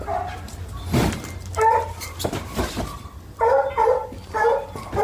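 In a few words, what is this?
dog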